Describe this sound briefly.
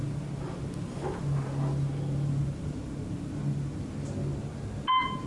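An Otis hydraulic elevator car descending with a steady low hum.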